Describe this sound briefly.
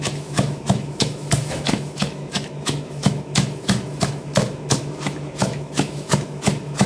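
A pestle pounding pomegranate arils in a plastic basin, crushing them to release the juice for pomegranate paste.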